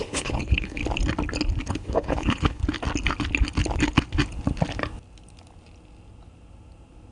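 Close-miked wet chewing of a mouthful of braised kimchi and pork belly (kimchi-jjim): dense squishy, smacking mouth sounds that stop about five seconds in.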